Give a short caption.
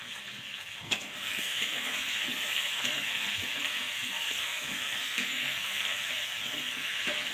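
Potatoes and spices sizzling as they fry in mustard oil in a metal wok, with a metal spatula scraping and knocking against the pan as they are stirred.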